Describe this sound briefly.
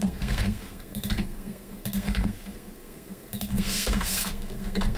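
Computer keyboard keystrokes, typed in short irregular runs, with a low thud under many of the presses.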